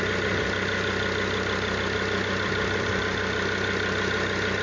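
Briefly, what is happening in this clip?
Mercedes-Benz 2.7 CDI inline five-cylinder common-rail diesel idling steadily, heard close up over the open engine bay.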